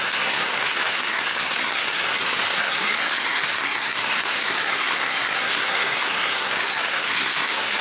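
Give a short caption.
Rain.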